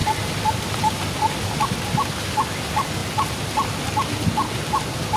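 An animal's short call repeated steadily, about two and a half times a second, each note turning upward from about one and a half seconds in.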